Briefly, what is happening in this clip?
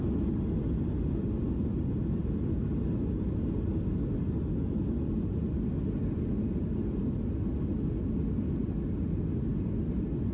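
Cabin noise of a Boeing 737-800 on its landing rollout.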